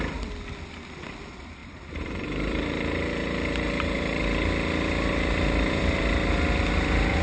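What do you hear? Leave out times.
Kart engine at full race use, its pitch climbing as it accelerates down the straights and falling away each time the throttle is lifted for a corner, several times over, with a steady low rumble underneath.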